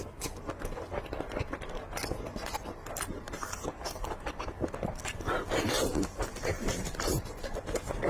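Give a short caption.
Close-miked chewing and biting of spicy braised lamb shank meat: steady wet mouth clicks and smacks.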